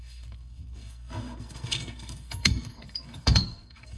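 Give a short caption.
Threaded steel pipe nipple being turned into a drain fitting with a pipe wrench.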